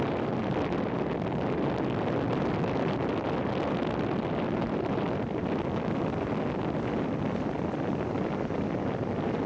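Loud, steady wind noise on the microphone at the front of a moving Hong Kong double-decker tram's upper deck, mixed with the tram's running noise.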